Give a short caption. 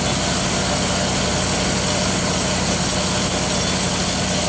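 Heavy-machinery engine idling steadily, with an even hum and no change in speed.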